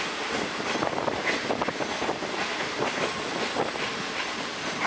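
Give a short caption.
Passenger train coaches rolling along the track, wheels clacking steadily over the rail joints, with running noise and air rushing in at an open carriage window.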